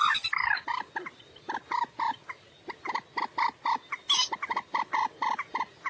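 Common moorhen calling: a few loud, harsh downward-sliding calls, then a steady run of short clucking notes, about four a second.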